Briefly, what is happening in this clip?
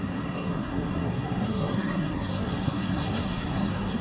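A steady low engine hum runs throughout, with faint, distant voices from the crowd.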